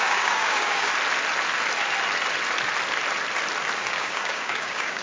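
Theatre audience applauding, the clapping gradually dying down.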